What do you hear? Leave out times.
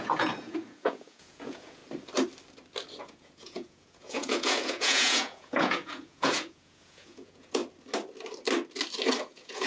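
Belt sander running and grinding rust off an old pocket-knife blade, the grinding louder in stretches.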